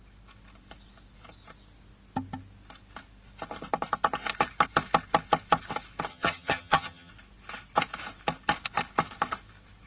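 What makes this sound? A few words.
bird pecking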